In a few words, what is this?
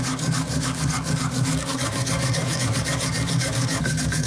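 bench grinder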